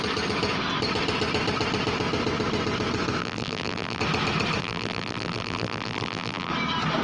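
Hydraulic rock breaker on a 2011 JCB backhoe loader hammering concrete road surface in rapid, even blows, with the machine's engine running under it. The hammering breaks off briefly about half a second in and eases near the end.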